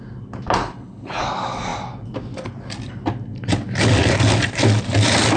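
Frozen food bags and freezer shelves being handled, with scattered clicks and knocks, then a dense clatter and rustling of plastic that grows louder near the end.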